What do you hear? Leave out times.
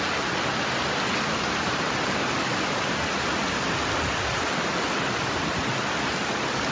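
A torrent of muddy floodwater rushing through a street: a loud, steady rush of water.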